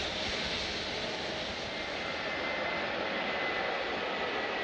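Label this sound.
airliner engine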